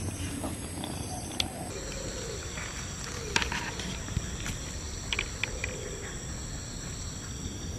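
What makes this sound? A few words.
insects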